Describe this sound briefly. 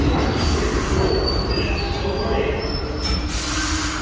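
New York City subway train rumbling along the platform, its wheels squealing in thin high tones and fading.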